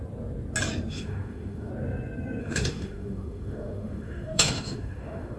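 Steel spoon clinking against steel bowls a few times as spoonfuls of milk are added to gram flour; the clinks are faint and spaced out, the loudest one about a second before the end.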